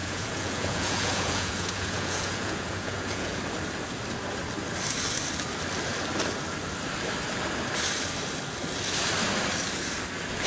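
Steady wind noise on the microphone with a surf-like hiss that swells briefly a few times, and a small click near the end.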